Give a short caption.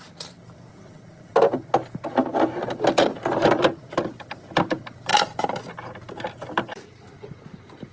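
Wood and tools being worked.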